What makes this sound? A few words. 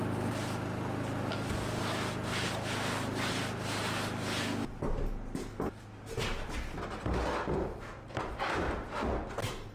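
motor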